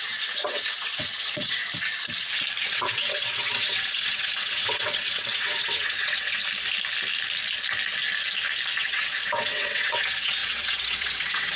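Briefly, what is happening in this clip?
Katla fish steaks sizzling steadily as they fry in hot oil in a wok. Over it come scattered knocks and scraping from a stone roller working ginger and garlic on a grinding slab.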